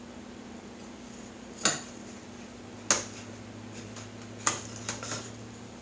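Sharp metallic clicks and taps of a thin copper leaf and a small hand-operated metal forming machine as the leaf's sides are squeezed in to flatten its contour: three louder clicks spaced a little over a second apart, then a couple of softer ones, over a faint steady hum.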